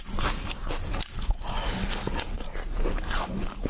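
Close-miked chewing of a mouthful of frozen fruit: wet, irregular mouth sounds with many sharp clicks and crackles.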